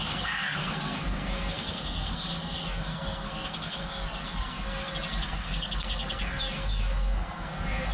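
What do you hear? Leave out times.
Dawn birdsong from several birds.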